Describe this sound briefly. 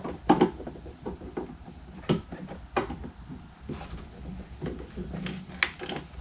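Screwdriver working on the air intake tube clamp of a Dodge Durango's engine: irregular clicks, scrapes and light knocks of the tool on metal and plastic.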